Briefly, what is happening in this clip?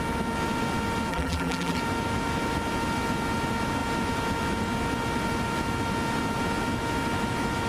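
Electric motor and propeller of a TBS Caipirinha flying wing in cruise: a steady whine that holds one pitch throughout, over rushing wind noise on the onboard microphone.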